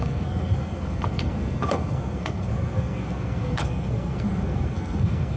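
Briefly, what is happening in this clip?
Cooking utensils clinking against a small bowl and a metal pot.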